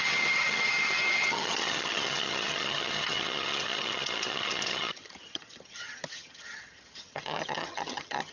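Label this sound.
air blower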